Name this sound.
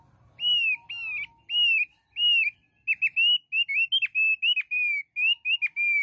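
bird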